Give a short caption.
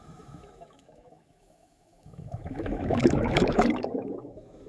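Scuba divers exhaling through their regulators, heard through an underwater camera housing.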